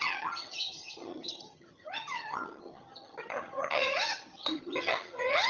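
Indian ringneck parakeet talking in its high, squeaky voice: a string of short phrases, about five, with the pitch sliding up and down.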